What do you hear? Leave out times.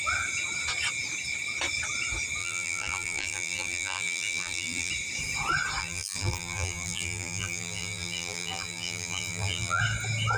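Night chorus of frogs and insects calling, faint and steady: a continuous high trill with rows of rapid pulsing calls above it. Scattered small clicks and knocks sound close by.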